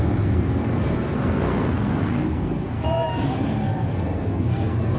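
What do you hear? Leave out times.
Motorcycle engines running and revving as stunt riders ride wheelies on the track, under a crowd's hubbub and voices.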